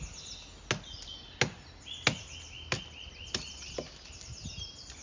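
A small hatchet chopping through a green hazel stick: about six sharp chops, roughly one every two-thirds of a second, with birds chirping behind.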